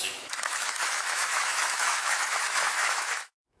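Theatre audience applauding, a dense even clapping that stops abruptly near the end.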